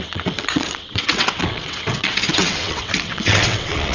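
Light, irregular clicks and taps of small hard items being picked up and set down on a tabletop, with a duller low knock about three and a half seconds in.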